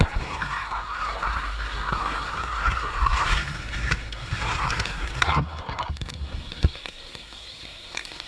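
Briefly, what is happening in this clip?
Shower water spraying and splashing onto a tiled floor and a wet cat, heard through a GoPro's waterproof housing, with scattered knocks.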